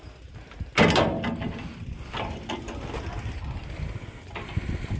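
Metal latch of an XCMG XE215C excavator's engine cover being worked by hand as the cover is opened: a loud clank about a second in, then clicks and rattles from the latch and hinge.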